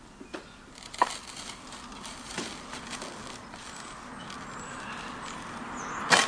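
A few sharp wooden knocks as a long wooden board is worked against a boulder and a steel hand truck, the loudest about two-thirds through. Under them a rushing noise swells toward the end, and a few faint bird chirps come near the end.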